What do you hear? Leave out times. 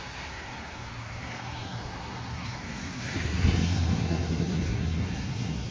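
Jet aircraft passing low overhead.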